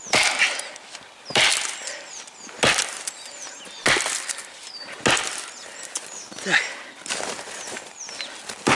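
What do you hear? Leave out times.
Heavy forged felling axe (the 1850 g Марал 2 on a 75 cm handle) chopping into a standing tree trunk.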